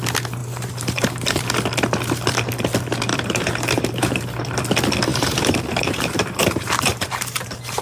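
Footsteps crunching and scuffing on a grit-covered paver path beside gravel, a fast irregular patter of small clicks that thins out near the end, over a steady low hum.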